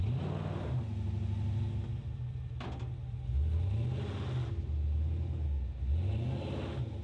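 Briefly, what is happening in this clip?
LS V8 engine of a swapped Chevy S10 pickup running and revving up and down in several short pulls as the truck climbs onto a trailer's ramps.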